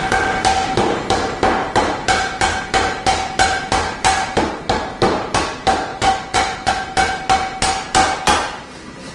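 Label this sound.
power hammer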